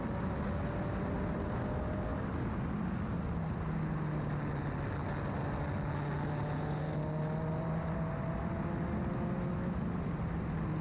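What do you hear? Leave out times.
Race car engine at full throttle, its pitch climbing steadily and dropping back at each gear change, over constant loud background noise.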